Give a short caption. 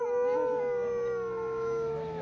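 Several sighthounds howling together in long, wavering howls, one voice held on a steady pitch while others waver above it.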